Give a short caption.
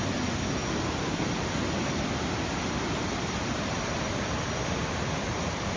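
Constant rushing roar of a rain-swollen waterfall, brown floodwater pouring over a broad rock step in a steady, unbroken stream.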